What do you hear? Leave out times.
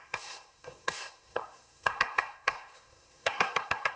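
Chef's knife slicing button mushrooms on a wooden cutting board: quick runs of sharp knocks of the blade on the board, broken by pauses and single strokes.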